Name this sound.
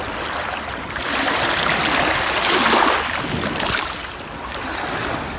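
waves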